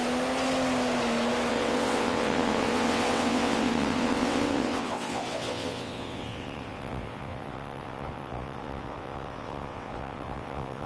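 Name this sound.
tractor engine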